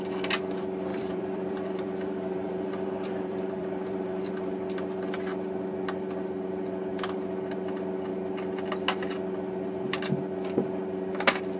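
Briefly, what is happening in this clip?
A steady hum runs throughout, with scattered sharp metallic clicks and clinks from hand tools and bolts as a rack is bolted down; the audio is sped up.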